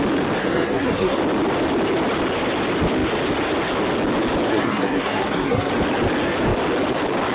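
Mazda RX-8's twin-rotor rotary engine running hard, heard from inside the car as a loud, even, distorted blur of engine and wind noise, with a few low thumps in the second half.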